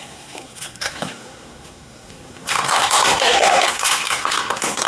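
Snap-off utility knife cutting through a thin PET plastic bottle at the shoulder, taking the top off: a rapid crackling, scratching run of strokes that starts about two and a half seconds in, after a few faint clicks.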